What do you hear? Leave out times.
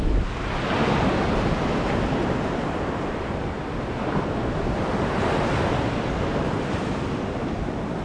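Ocean surf washing onto a sandy beach, swelling and easing, with wind buffeting the microphone.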